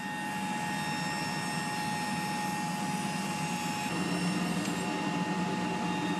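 Powermatic thickness planer running, a steady loud hum with a constant whine over it.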